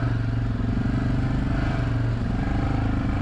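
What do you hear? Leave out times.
ATV engine running as the quad is ridden, its pitch rising and falling with the throttle.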